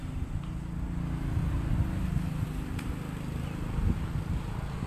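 A motor engine running in the background, a low uneven rumble, with a single sharp click about three seconds in.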